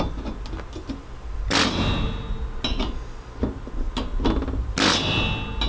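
A pneumatic air tool on a hose fires two short bursts against the school bus's sheet-metal side, about two and five seconds in. The panel rings briefly after each burst, with small metal clicks between them as the old badge's fasteners are worked loose.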